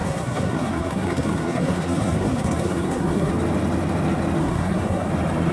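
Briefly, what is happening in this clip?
An 88 hp GAM Ruilong tracked combine harvester running steadily under load while harvesting: a constant low engine drone mixed with the hum of the threshing machinery, with no change in pace.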